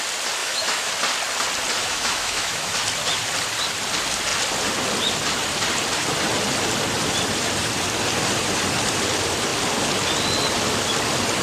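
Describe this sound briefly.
Steady rush of flowing water.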